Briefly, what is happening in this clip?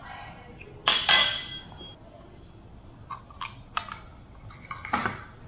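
Metal measuring spoon clinking against a ceramic bowl and plastic spice containers being opened and handled: a scattered series of light clinks and clicks, some ringing briefly.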